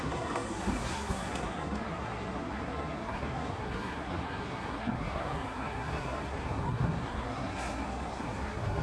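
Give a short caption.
A convoy of Class 66 and Class 70 diesel locomotives passing slowly along a platform.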